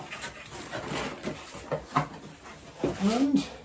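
Cardboard and plastic packaging rustling and scraping as it is handled and pulled out of a box. About three seconds in comes a short vocal sound, rising then falling in pitch.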